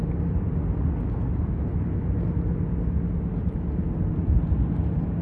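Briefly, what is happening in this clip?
Night-time city street ambience: a steady low hum of traffic and city machinery, with faint footsteps on the pavement.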